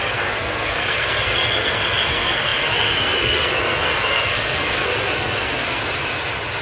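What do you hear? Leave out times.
Cessna Citation X business jet on approach with its landing gear down. Its twin rear-mounted Rolls-Royce AE3007 turbofans make a steady rush with a thin high whine that slowly falls in pitch.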